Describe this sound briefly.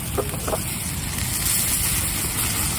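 Batter sizzling in hot oil in a black steel frying pan, a steady hiss. A few sharp pops stand out.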